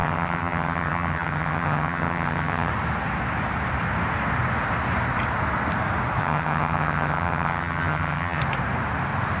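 A steady rushing background noise, with a few light taps and scuffs of footsteps and a small puppy's paws on a hard court surface.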